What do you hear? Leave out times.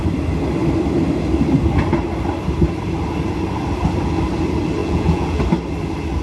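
Passenger train running along the track, heard from its last carriage: a steady rumble of wheels on the rails with clickety-clack over the rail joints.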